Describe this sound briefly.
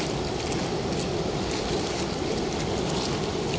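Water rushing steadily through a river sluice gate, a continuous rushing noise.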